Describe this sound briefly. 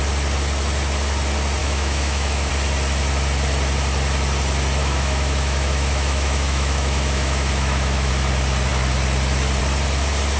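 Large band sawmill running steadily, its drive giving a constant low hum under an even whirring noise.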